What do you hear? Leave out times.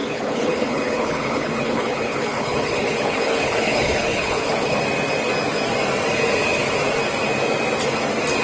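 Upright vacuum cleaner running steadily as it is pushed over a hardwood floor, with a constant motor hum.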